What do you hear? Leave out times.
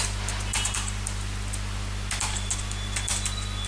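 Typing on a computer keyboard: irregular, separate keystrokes as a line of code is entered, over a steady low electrical hum.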